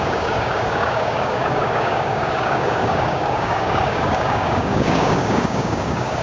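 Steady wind noise buffeting the microphone.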